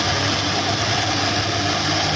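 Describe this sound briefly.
Wonderchef Nutri-Blend personal blender motor running steadily at speed, blending a mango milkshake until smooth.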